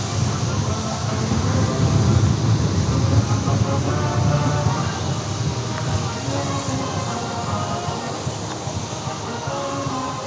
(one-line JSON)
{"title": "brass band Bronkhorst, Netherlands - Harmonie", "date": "2018-07-08 15:45:00", "description": "Brass band in distance. Soundfield mic, stereo decode\nRecording made for the project \"Over de grens - de overkant\" by BMB con. featuring Wineke van Muiswinkel.", "latitude": "52.08", "longitude": "6.17", "altitude": "5", "timezone": "Europe/Amsterdam"}